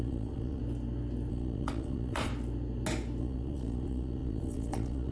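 A metal spoon clicking against a glass baking dish a few times while spreading mashed butternut squash, two of the clicks sharper than the rest near the middle, over a steady low hum.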